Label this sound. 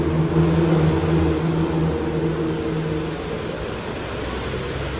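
motor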